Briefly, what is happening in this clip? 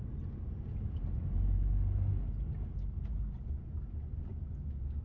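DAF XF 480 truck's 12.9-litre six-cylinder diesel engine running at low revs, heard from inside the cab as the truck creeps along at walking pace. There are occasional light clicks and rattles over the steady rumble.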